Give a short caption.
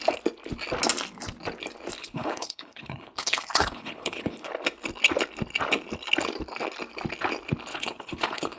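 Close-miked eating of spicy instant noodles coated in melted cheese: slurping, chewing and lip smacking, heard as a dense, irregular stream of wet clicks.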